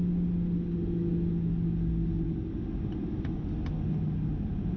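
Jet airliner's engines running at idle on the ground, heard inside the cabin at a window seat: a steady low rumble with a few steady hums, one of which fades out about halfway through, and a faint click or two near the end.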